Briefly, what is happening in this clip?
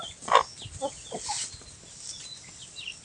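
Free-range chickens clucking softly, short scattered calls, with a few small knocks and rustles mixed in.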